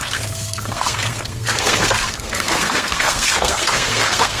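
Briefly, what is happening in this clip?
Water splashing and sloshing in irregular strokes, over a steady low hum.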